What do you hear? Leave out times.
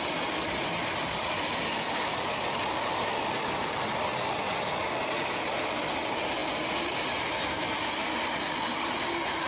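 Intermodal freight train of container and tank-container wagons passing at speed.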